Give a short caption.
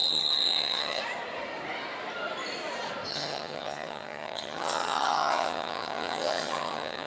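Spectators' voices and calls in a gymnasium, with a basketball dribbled on the hardwood court.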